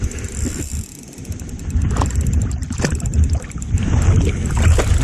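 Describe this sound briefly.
Wind buffeting the microphone.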